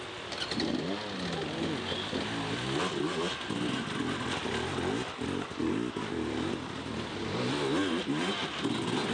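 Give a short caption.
Hard enduro dirt bike engines revving up and down repeatedly.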